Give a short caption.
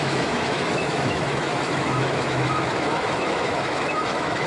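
Talyllyn Railway narrow-gauge steam train running along the rails: a steady rumble and rattle of wheels and carriages.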